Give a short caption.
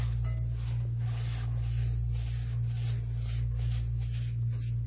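Hands crumbling and rubbing blue-dyed baking soda chunks and powder in a glass bowl.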